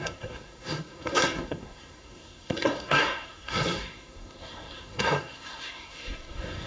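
Handling noise from a plastic battery pack and a charger plug on a wooden workbench: a series of separate taps and clicks, the sharpest a little over two and a half seconds in.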